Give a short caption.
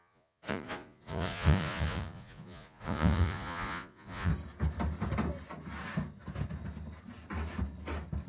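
Ash being scraped out of a sheet-metal wood stove into a metal basin with a metal scraper.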